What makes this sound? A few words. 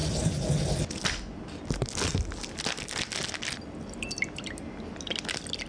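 food preparation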